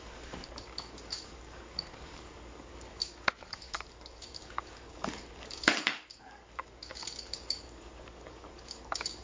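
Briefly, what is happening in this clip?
Plastic mardi-gras bead necklace and the shot glass hung on it clicking and clinking in scattered irregular taps as a cat swats at them, with a couple of louder knocks.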